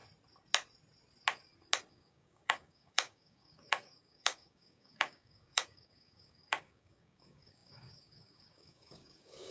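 A switchboard rocker switch clicked on and off about eleven times in seven seconds, switching a repaired LED bulb on and off to test it. A faint steady high insect trill runs underneath.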